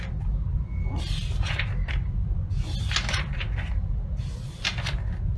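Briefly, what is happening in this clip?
Pages of a paperback book being turned by hand.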